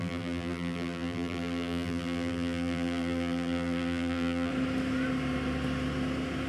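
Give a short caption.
Marine travel lift's engine running steadily as it carries a hauled-out yacht.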